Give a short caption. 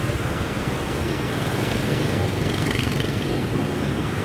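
Street traffic going by steadily.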